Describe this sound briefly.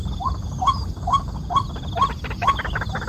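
White-breasted waterhen calling.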